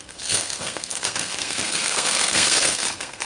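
Small plastic bags of diamond painting drills crinkling and rustling as hands gather them up, loudest about two and a half seconds in.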